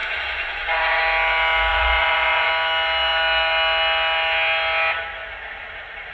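HO-scale Great Northern EMD F3 model locomotive's TCS WOW! sound decoder sounding a diesel air horn: one long, steady blast of about four seconds, starting about a second in, over the steady rolling noise of the model train on the track.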